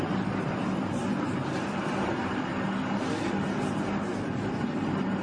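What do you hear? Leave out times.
Hand-cranked grain mill grinding wheat into flour, a steady, loud rumble as the crank and flywheel keep turning, with the voices of the crowd around it mixed in.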